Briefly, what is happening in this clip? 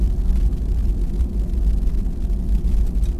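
Jet airliner rolling down the runway just after touchdown, heard from inside the cabin as a steady low rumble.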